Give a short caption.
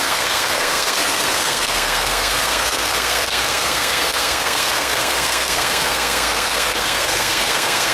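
Heavy rain falling steadily: a dense, even hiss with fine, quick patter of individual drops throughout.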